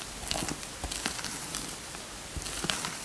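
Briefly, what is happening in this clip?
Silicone spatula folding thick, airy egg-and-flour sponge batter in a glass bowl: irregular wet scraping and squishing strokes.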